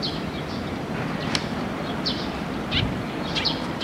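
Small birds chirping: short, falling high chirps, about two a second, over a steady low background rumble.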